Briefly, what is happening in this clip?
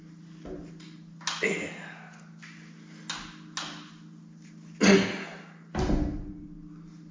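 Metal knocks and clunks as the steel pin is worked out of the rod end of an excavator's stick cylinder.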